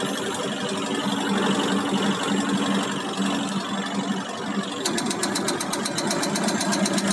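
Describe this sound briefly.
Diesel injector test bench running a HEUI injector test on a Caterpillar C7/C9 injector, its HEUI oil pump and drive running steadily.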